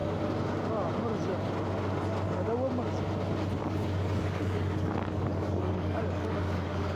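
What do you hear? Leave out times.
Motorcycle engine running steadily while riding at a constant speed: a continuous low hum, its note shifting only slightly now and then.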